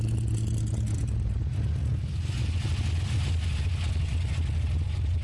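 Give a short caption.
Engines of classic American V8 cars running loudly as they drive in.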